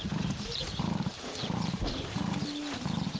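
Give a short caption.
Dry tree bark rustling and crackling as armfuls are tossed onto a loaded wooden cart.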